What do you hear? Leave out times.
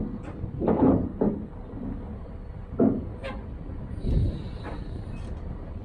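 Large forklift's engine running steadily while it handles heavy conveyor-belt rolls onto a steel flatbed deck.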